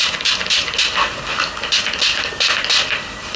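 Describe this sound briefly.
A run of short scratchy rustles in quick clusters, close handling sounds.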